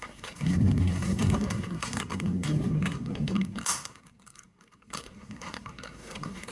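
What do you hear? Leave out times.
Hard plastic relay cover being worked into place over a refrigerator compressor's wiring: many small plastic clicks and rattles.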